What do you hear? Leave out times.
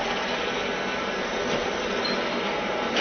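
Robot vacuum running with a steady motor whirr.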